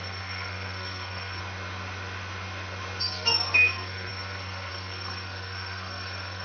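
Steady low hum and hiss of room and recording noise. About three seconds in come three short, high-pitched squeaks close together.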